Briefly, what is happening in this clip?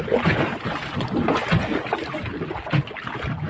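Sea water slapping and splashing against a wooden outrigger boat's hull and bamboo outrigger, in irregular sloshes, with wind on the microphone.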